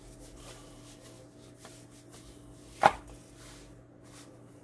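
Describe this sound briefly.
Stretched pizza dough lifted and slapped back down onto a wooden cutting board.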